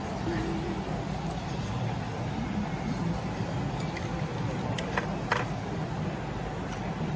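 Steady hum of a large dining room, with a brief murmur of voices. A few sharp clinks of a metal fork on a plate come between four and a half and five and a half seconds in.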